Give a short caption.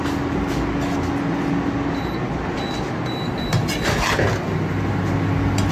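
Metal spatula scraping and clinking against a frying pan as macaroni is stirred.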